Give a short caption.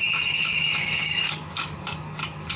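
Glass-jar pepper grinder being worked by hand.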